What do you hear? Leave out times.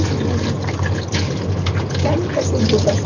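Water running from a tap into a kitchen sink, with sharp clinks and clatters of bowls and utensils.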